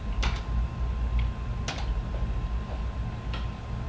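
A steady low hum and a faint steady high tone, broken by about five short, sharp clicks at irregular intervals.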